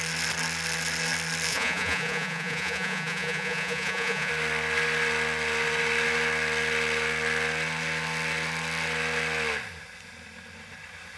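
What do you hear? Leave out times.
1997 Sea-Doo SPX jet ski's two-stroke engine running at steady throttle while towing a tube, heard from the tube behind it over the rush and spray of the wake.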